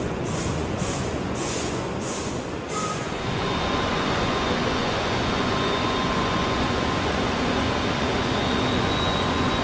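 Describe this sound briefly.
Steady mechanical rumble and hiss of an aircraft carrier's hangar deck.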